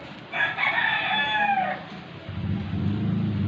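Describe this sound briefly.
Roosters crowing.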